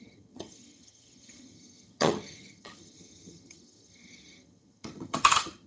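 Handling noises on a new Epson ink-tank printer in its plastic wrapping: a single knock about one and a half seconds in, then a short run of clicks and rustles near the end.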